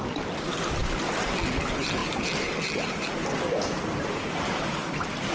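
Black Sea surf washing onto a beach, a steady hiss of small waves with faint splashes.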